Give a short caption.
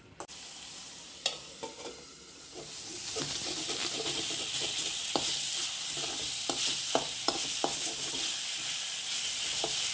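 Ginger-garlic masala paste and green chillies sizzling in hot oil in an aluminium kadai, with a steel spoon scraping and clicking against the pan as it is stirred.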